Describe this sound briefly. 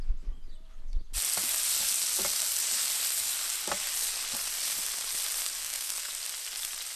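Chopped peppers and onion sizzling in a paella pan on a gas burner, with a metal spatula scraping and clicking against the pan.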